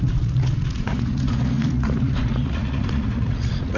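A motor running with a steady low hum. A second, higher tone joins about a second in and holds.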